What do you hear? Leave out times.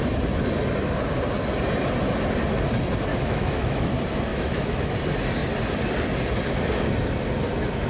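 Freight train of hopper cars rolling across a steel truss bridge, a steady rumble of wheels on rail.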